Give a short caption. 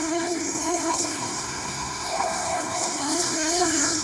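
Radio-controlled car's small nitro two-stroke engine running with a loud, high buzz, revving up and down as it drives.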